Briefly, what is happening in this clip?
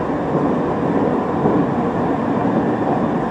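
Steady running noise of a local train on the Ou Main Line, heard from inside the carriage: wheels on the rails with an even, unbroken sound.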